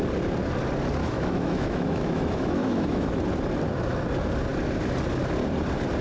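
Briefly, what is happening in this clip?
Dirt bike engine running steadily, with a dense rushing noise mixed in.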